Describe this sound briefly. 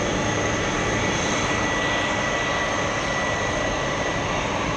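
Boeing 747-400's four turbofan engines running steadily as the jet rolls along the runway after landing: a continuous jet roar with a faint high whine through it.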